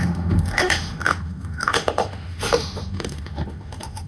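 Irregular light clicks and taps of hard plastic toys being handled: a toy medicine dropper and syringe being picked up and fitted together.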